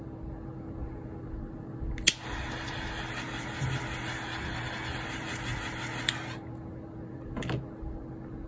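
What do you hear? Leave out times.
Butane jet lighter burning with a steady hiss as it heats and shrinks a solder-seal heat-shrink splice connector.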